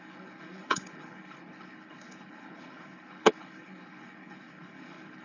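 Two sharp computer mouse clicks about two and a half seconds apart, over a faint steady background hum.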